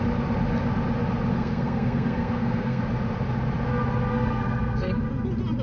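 Steady low road and engine drone of a car being driven, heard from inside the cabin.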